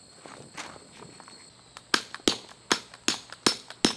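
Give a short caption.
A tent peg being hammered into gravel ground.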